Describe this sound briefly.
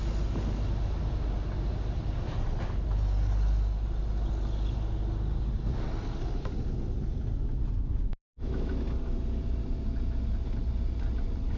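Steady low rumble of a motor vehicle on the move, heard from inside the cabin, with road and body noise over it.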